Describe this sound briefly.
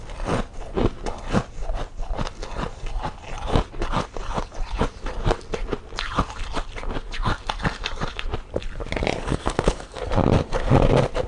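Frozen basil seed ice being bitten and chewed close to the microphone: a steady, irregular run of sharp cracks and crunches, with some bites louder than others.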